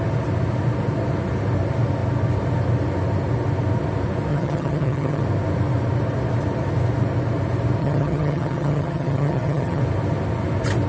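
Steady low mechanical hum of a running fan in a small kitchen, with a few faint light clicks.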